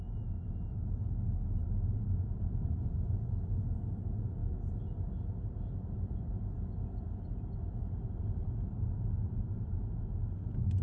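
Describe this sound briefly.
Car driving, heard from inside the cabin: a steady low rumble of engine and tyres on the road that swells and eases slightly with the bends.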